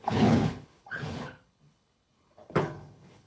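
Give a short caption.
Knocks, scrapes and rustles of things being handled at a bathroom counter: several separate clunks.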